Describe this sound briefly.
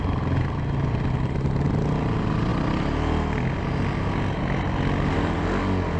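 Single-cylinder four-stroke engine of a 2008 Honda TRX450ER sport quad with a piped stock exhaust, running under load. Its pitch rises and falls as the throttle is worked.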